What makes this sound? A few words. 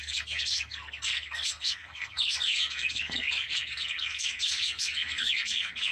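birds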